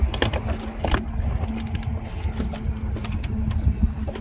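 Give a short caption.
Scattered light clicks and knocks of handling on a fishing boat over a steady low hum and rumble.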